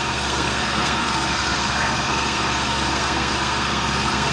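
Tool and cutter grinder running, its wheel grinding a small steel line boring bar turning in a belt-driven workhead: a steady grinding hiss over the even hum of the motors.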